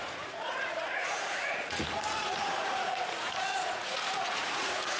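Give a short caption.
Arena sound of a live ice hockey game: a steady din of crowd voices, broken by sharp clacks of sticks and puck and a couple of heavier thuds against the boards.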